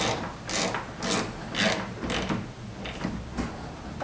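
Ratchet wrench clicking in short strokes, about two a second, tightening the negative battery cable clamp onto the battery terminal.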